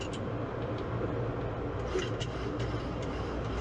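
Steady flight-deck noise of a Boeing 737-800 on approach: an even rush of airflow and air conditioning over a low steady hum, with a few faint clicks.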